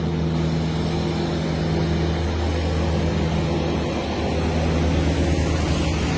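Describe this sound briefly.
Massey Ferguson GC1700-series sub-compact tractor engine running steadily while driving its front-mounted snow blower.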